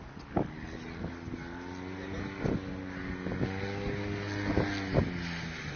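A passing motor vehicle's engine hum that rises slightly in pitch, then drops near the end as it goes by. Several sharp taps or knocks sound over it.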